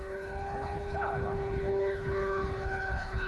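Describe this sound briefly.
Electric motor and propeller of an E-flite Scimitar RC plane whining in flight, the pitch sliding up and down as it moves about the sky.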